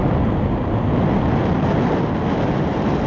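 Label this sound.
wind noise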